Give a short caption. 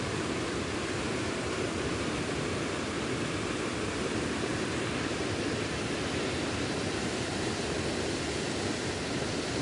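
Steady rushing of a muddy river in flood, its turbulent water tumbling over rocky rapids without a break.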